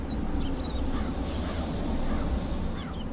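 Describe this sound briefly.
Outdoor desert ambience.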